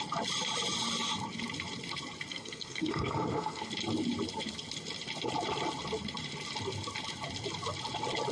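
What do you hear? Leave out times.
Scuba diver breathing through a regulator underwater.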